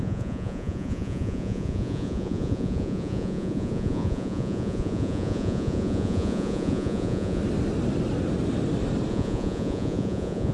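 Steady wind buffeting the camera microphone, mixed with the wash of breaking ocean surf.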